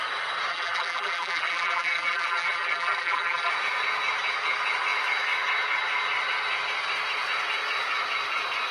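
HO scale model freight train of boxcars and tank cars rolling past on the track, making a steady, fairly high-pitched rolling noise of small wheels on the rails.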